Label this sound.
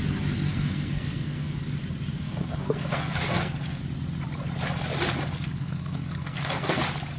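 water splashing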